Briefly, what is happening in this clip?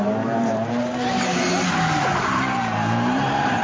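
Rally car engine revving hard, its pitch rising and falling with the throttle and gear changes.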